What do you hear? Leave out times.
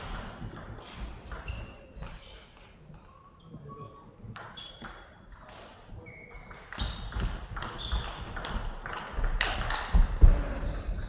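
Table tennis rallies: the celluloid-type plastic ball clicks off the rackets and the table in quick exchanges, with short high squeaks scattered through.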